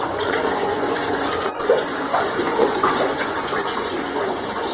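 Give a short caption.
Water running steadily into a bathtub, with small splashes as a kitten paddles and walks through the shallow water.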